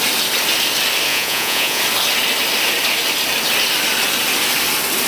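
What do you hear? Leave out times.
Steady rushing of water draining through a siphonic rainwater roof outlet into its discharge pipe, the pipe running full bore now that the siphonic action has primed.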